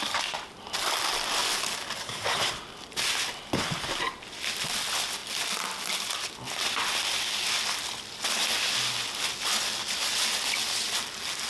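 Plastic bubble wrap crinkling and crackling as hands pull a wrapped tumbler from a shipping box and unwrap it, in irregular rustling bursts.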